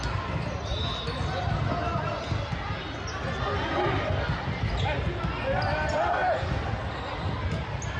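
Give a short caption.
The echoing din of a volleyball game in a big sports hall: voices talking and shouting, sharp smacks of the ball being hit, and short high squeaks of sneakers on the hardwood court.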